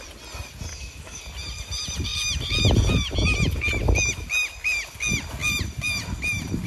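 Filly trotting on soft sand, her hooves making dull, uneven thumps. From about one and a half seconds in, a high squeaky chirp repeats about three times a second.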